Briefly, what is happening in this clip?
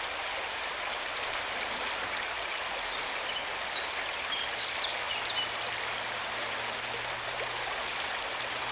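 Shallow river running fast over a gravel bed, a steady rushing of water.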